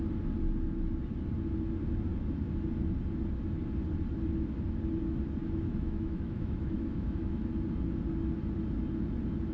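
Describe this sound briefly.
Steady low rumble inside the passenger cabin of a Boeing 787-9 airliner taxiing after landing, with a constant hum over it.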